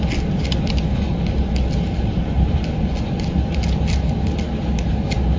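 A small metal hand tool clicking and scraping against the chain and sprocket inside the opened engine side case of a Honda XR200, a run of light, irregular metallic clicks over a steady low hum.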